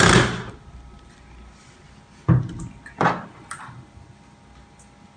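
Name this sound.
power screwdriver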